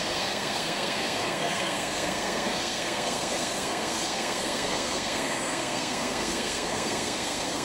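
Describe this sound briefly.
F-4 Phantom's twin J79 turbojets running at taxi power.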